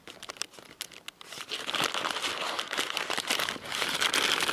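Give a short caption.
Paper food wrapper crinkling and rustling as a bread roll is unwrapped and handled.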